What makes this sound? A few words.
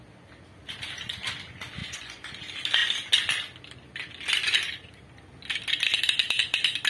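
wooden rattle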